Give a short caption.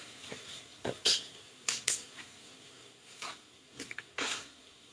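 Pages of a binder being turned and handled.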